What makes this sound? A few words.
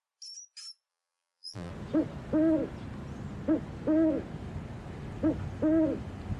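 owl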